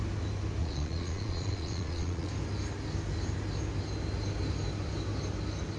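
Insects chirping in a quick run of high pulses that start about half a second in, over a steady low hum.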